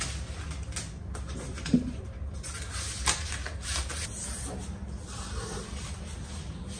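Blue painter's tape being pressed and smoothed into place by hand: faint rubbing and rustling, with a few light clicks and taps.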